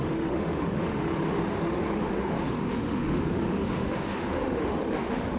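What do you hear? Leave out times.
81-717.5M Moscow metro car running through a tunnel, heard from inside: a loud, steady roar of wheels on rail.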